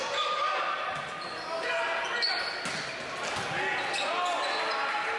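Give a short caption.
Indoor volleyball rally in a large gym: a steady hubbub of spectators' and players' voices with players calling out, broken by sharp smacks of the ball being hit.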